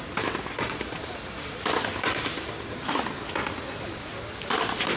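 Frontenis rally: the rubber ball is struck by strung rackets and smacks off the front wall and floor of the court. It makes a string of sharp cracks about every half second to second, the loudest about two seconds in and near the end.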